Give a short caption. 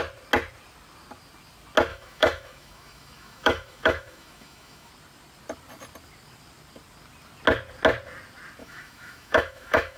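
A wooden mallet knocking a chisel into a green bamboo pole to cut a notch. The knocks are sharp and come in pairs and threes with short pauses between.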